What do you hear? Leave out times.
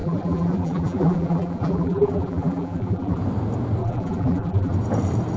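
A motor freight tram towing a Ganz Millennium Underground trainset rolls along tram rails, its wheels rumbling and clattering.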